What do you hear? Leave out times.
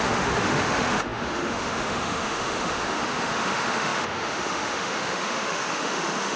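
Steady rushing of mountain stream water, with the level jumping up or down abruptly a few times.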